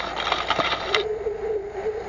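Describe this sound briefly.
Lada Niva off-road vehicles driving over rough grassy ground, engines running.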